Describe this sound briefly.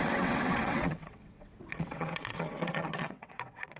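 Cordless drill driving a benchtop copper-wire stripping machine, running steadily with a low hum while insulated wire is fed through its rollers.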